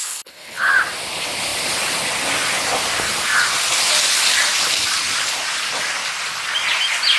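Birds calling over a steady outdoor hiss: a couple of single calls, then a quick run of about five short falling calls near the end.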